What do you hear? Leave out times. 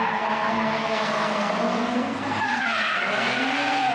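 Nissan 350Z and Silvia S14 drift cars sliding, their engines revving up and down over and over, with tyres squealing.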